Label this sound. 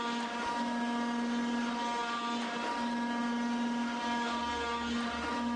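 metal shaper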